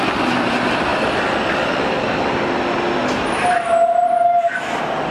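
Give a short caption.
Heavy-haulage truck's diesel engine running with tyre and road noise as it pulls an oversize low-loader.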